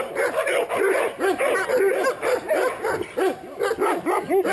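Guard dog barking rapidly and without pause, about four barks a second, at a stranger approaching it during a guard-dog test.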